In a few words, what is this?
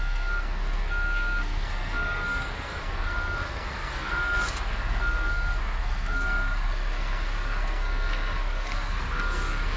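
reversing alarm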